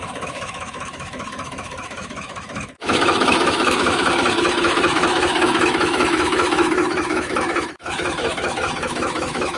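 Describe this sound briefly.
A diesel engine idling steadily, its level jumping abruptly at a few edit cuts.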